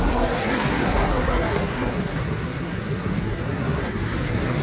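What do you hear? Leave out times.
Small ocean waves washing and lapping over a rocky reef shelf, the wash swelling and fading as each wave comes in. Wind buffets the microphone with a low rumble throughout.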